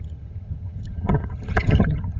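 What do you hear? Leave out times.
Underwater recording from a camera mounted on a speargun.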